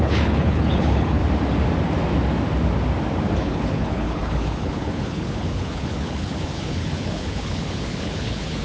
Koloniestraße, Berlin - passers-by, scrapyard, distant mosque. Besides the clanking noises from the scrapyard you can also hear some vague murmurs and even singing from inside the Shiite Imam-Sadık-mosque over the street, if you listen carefully enough.
[I used the Hi-MD-recorder Sony MZ-NH900 with external microphone Beyerdynamic MCE 82]
Koloniestraße, Berlin - Passanten, Schrottplatz, Moschee in einiger Entfernung. Wenn man genau hinhört, kann man außer dem metallischen Scheppern vom Schrottplatz undeutlich auch die Sprechchöre und Gesänge aus der schiitischen Imam-Sadık-Moschee auf der anderen Straßenseite hören.
[Aufgenommen mit Hi-MD-recorder Sony MZ-NH900 und externem Mikrophon Beyerdynamic MCE 82]